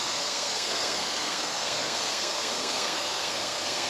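Steady rushing hiss at an even level throughout, with a short click near the end.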